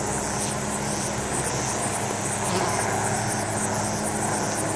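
Insects chirping in a fast, high, even pulse, over a low steady hum.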